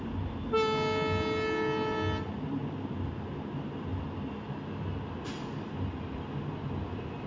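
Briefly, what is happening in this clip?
WDP4D diesel-electric locomotive passing with its train.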